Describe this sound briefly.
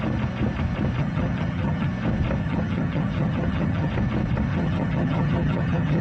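MendelMax 2 RepRap 3D printer's stepper motors buzzing and whining as the print head moves while printing, over a steady low hum.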